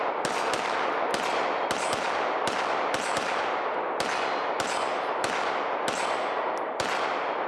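Arsenal Strike One Speed 9mm striker-fired pistol firing a steady string of shots, roughly two a second, each shot's echo dying away into the next.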